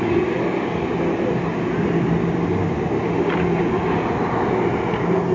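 Personal watercraft engine running steadily at high revs to drive a flyboard's water jets, a constant drone mixed with the rush of jetting spray.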